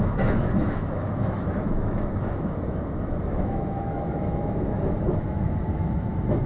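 Electric tram heard from inside the passenger saloon while running along the track: a steady rumble of wheels on rail with a few sharp clicks over the joints and a faint steady whine in the middle.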